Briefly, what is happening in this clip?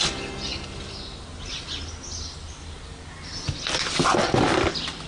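Metal pieces of a brake caliper piston tool kit clicking and knocking as they are handled and set into their moulded plastic case.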